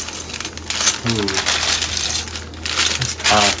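Plastic packaging crinkling and crackling as it is handled and torn open, in a dense run of small crackles.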